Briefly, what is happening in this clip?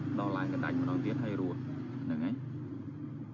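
A person's voice talking in short phrases over a steady low hum.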